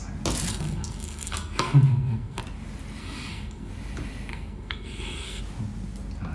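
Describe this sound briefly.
Rustling and handling noises from small objects being fiddled with at a desk.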